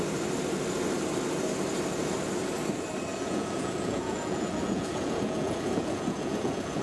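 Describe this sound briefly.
BEML-built WRB-1 diesel railbus running along the line, a steady rumble of engine and wheels on rails heard from inside at a side window.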